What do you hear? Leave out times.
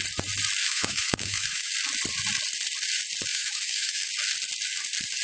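Manual metal arc (stick) welding arc on mild steel plates, with a steady crackling hiss as a weld bead is laid along a butt joint.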